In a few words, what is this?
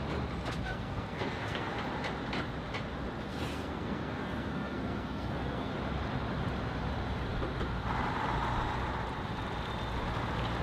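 siren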